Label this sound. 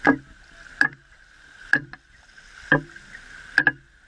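water splashing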